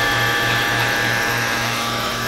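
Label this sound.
electrical hum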